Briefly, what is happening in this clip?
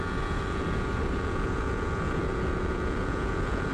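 Yamaha R-series sport bike's engine held at high revs at full throttle near top speed, moving from 5th into 6th gear, its pitch steady while the speed creeps up, under loud wind rush.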